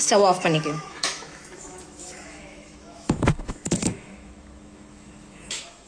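A steel ladle knocking against a nonstick cooking pan of soup: a quick cluster of four or so knocks about three seconds in, and one faint knock near the end.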